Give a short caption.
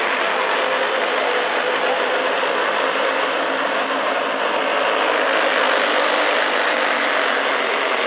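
A pack of Clone-engine racing go-karts, small single-cylinder four-stroke engines, running flat out together on a dirt oval as one continuous buzzing drone.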